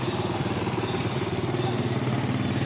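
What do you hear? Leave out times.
Motor vehicle engines running nearby.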